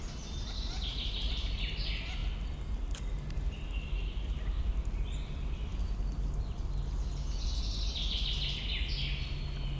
source of the river Wuhle, light flow of water, spring forest ambience, an aircraft
(SD702, AT BP4025)
Ahrensfelde, Germany, 28 March 2015, 15:20